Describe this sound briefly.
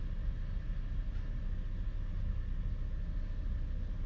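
A steady low rumble that does not change in level, with a faint constant hum above it.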